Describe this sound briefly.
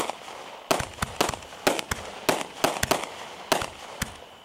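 Multi-shot consumer fireworks going off in rapid succession.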